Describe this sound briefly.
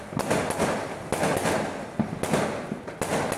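Aerial fireworks going off, heard from inside a house.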